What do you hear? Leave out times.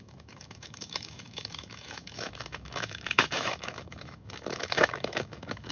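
Foil wrapper of a Topps Chrome trading card pack being torn open and crinkled by hand.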